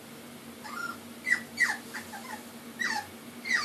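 French bulldog puppy whimpering: a run of short, high cries that each fall in pitch, starting about a second in. She is crying for help to climb the stairs.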